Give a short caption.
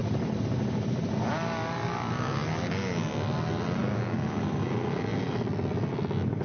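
Drag-racing motorcycle engines revving hard.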